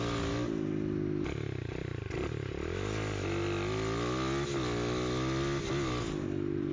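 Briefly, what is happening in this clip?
125cc dirt bike engine under way, heard from the rider's helmet.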